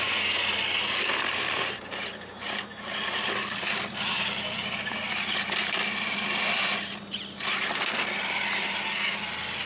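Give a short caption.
Electric motors of radio-controlled scale rock-crawler trucks whining at low speed, the pitch stepping up and down with the throttle, while the tyres crunch and scrabble over rocks and gravel.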